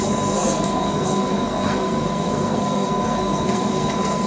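Steady running noise inside a moving passenger train car: an even rumble and hiss with a thin, constant tone over it.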